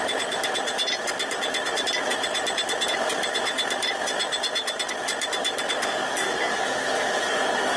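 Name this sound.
hammer on anvil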